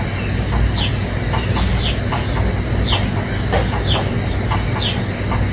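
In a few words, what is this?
marker on balloon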